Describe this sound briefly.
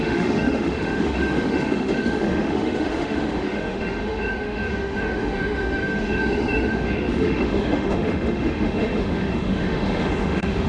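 Freight train cars rolling past a grade crossing: a steady rumble of steel wheels on rail with clickety-clack over the joints.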